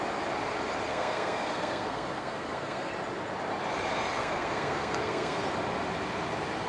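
Twin-engine widebody jet airliner climbing away after takeoff: a steady, noisy jet-engine rush that grows slightly louder about three and a half seconds in.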